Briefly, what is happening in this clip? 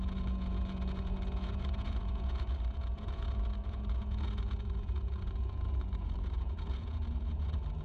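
Caterham Seven race car's four-cylinder engine heard from the open cockpit at racing speed, its pitch climbing under acceleration and dropping back several times through gear changes and lifts for corners. A steady rush of wind and road noise runs underneath.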